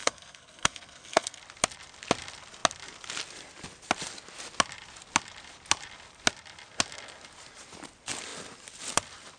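Fallkniven A2 Wilderness, a large fixed-blade survival knife, chopping into the trunk of a dead tree. Sharp knocks of the blade biting the dry wood come at a steady rhythm of about two a second, with one short pause near the end.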